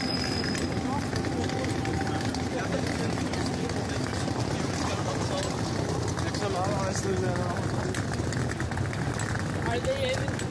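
Busy city street ambience: passers-by talking as they walk by, over a steady hum of traffic and footsteps on the pavement.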